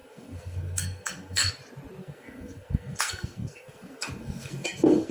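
Metal spoon scraping and tapping against a bowl while chopped cucumber is scooped out onto puffed rice, with a few sharp clinks: two about half a second in and one a little past halfway.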